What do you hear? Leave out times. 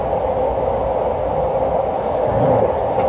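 Steady room background hum with a faint hiss, unchanging throughout, with no distinct clicks or other events standing out.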